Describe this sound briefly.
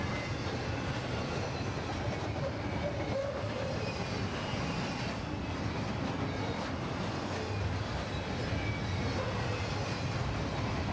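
Double-stack container well cars of a freight train rolling past, a steady rumble and rattle of steel wheels on the rails. High wheel-squeal tones slide down in pitch again and again as the cars go by.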